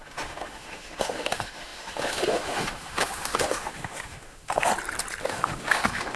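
Hooked bowfin thrashing and splashing at the surface beside a small boat, with irregular knocks and clatter from the rod and boat as the fish is fought in.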